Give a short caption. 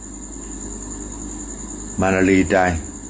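A man speaking in three short phrases with pauses between them, over a steady high-pitched trill that runs underneath throughout.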